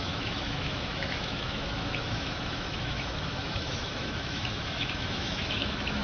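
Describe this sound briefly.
Food sizzling in steel woks over a charcoal fire, a steady hiss over a low street rumble, with a few light clicks.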